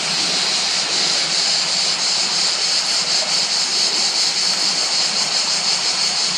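Insects chirring steadily at a high pitch with a fine, even pulsing, growing stronger about half a second in, over a faint background hiss.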